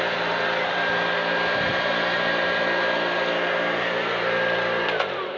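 Hoover U1104 upright vacuum cleaner running steadily on carpet, its motor sounding nice and healthy. Near the end it is switched off with a click and the motor winds down, its pitch falling.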